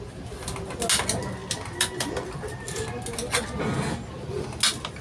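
Scattered sharp clicks and snips of a small hand cutting tool working at the dry fibrous husk of a coconut, the loudest about a second in and another near the end.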